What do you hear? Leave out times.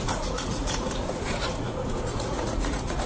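Scissors snipping through micro-corrugated paper: a run of small, quick, irregular cuts following curved marks.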